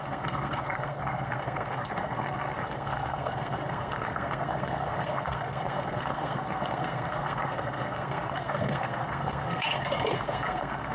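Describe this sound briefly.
Steady hiss of chicken and vegetables cooking in a pan on the stove.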